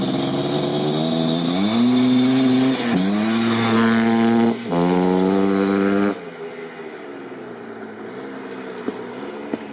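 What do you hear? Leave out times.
Suzuki LT500R Quadzilla's 500cc single-cylinder two-stroke engine, fitted with an FMF Fatty expansion pipe and Powercore silencer, revving hard at wide open throttle. The pitch climbs in surges, with two short dips as the revs catch again.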